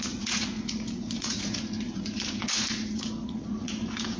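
Thin clear plastic sleeve crinkling in the hands as a toasted oak stick is worked out of it, in scattered small crackles and clicks.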